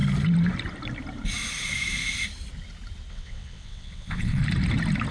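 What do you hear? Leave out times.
Scuba diver breathing through a regulator underwater.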